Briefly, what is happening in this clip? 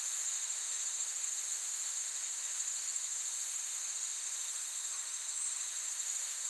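Continuous high-pitched insect chorus, steady and unbroken, with two pitches sounding together.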